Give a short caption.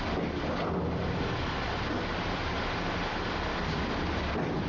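Heavy diesel machinery, a truck and a container reach stacker, running steadily.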